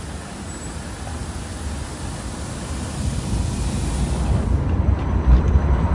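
Class 399 Citylink tram-train with a steady high hiss of air that cuts off sharply about four and a half seconds in, followed by a low rumble as it starts to move off past.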